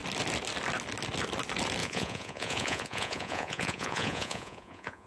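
Rummaging through makeup containers and packaging: rustling and crinkling with many light clicks and knocks, dying down near the end.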